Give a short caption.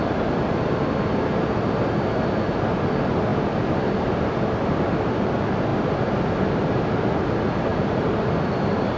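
Steady hum and hiss of a standing E5 series Shinkansen train, unchanging throughout, with a few faint steady tones in it.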